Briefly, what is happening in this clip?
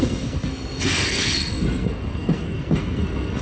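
Konkan Railway MEMU electric train running on the track, a heavy low rumble with rail clatter and knocks. Several brief high-pitched squeals cut through it.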